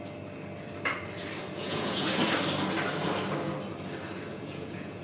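Water running briefly, as from a tap: a click about half a second in, then a rush of water that swells and fades over about two seconds.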